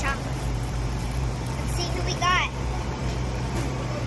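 Steady low rumble of city street traffic, with a child's voice breaking in briefly about two seconds in.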